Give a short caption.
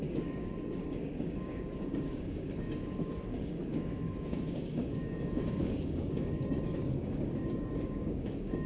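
Freight wagons rolling past at steady speed.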